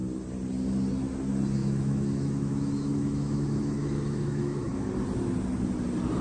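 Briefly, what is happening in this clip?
Road traffic: a vehicle engine drones steadily.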